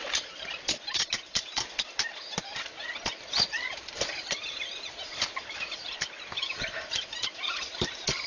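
Woven plastic sack being handled on the floor, crinkling with many irregular sharp crackles and some faint squeaky notes.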